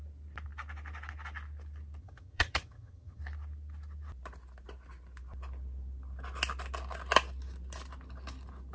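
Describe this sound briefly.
Cardboard packaging handled close to the microphone: sharp clicks and taps as a small cardboard box is handled and its flaps opened.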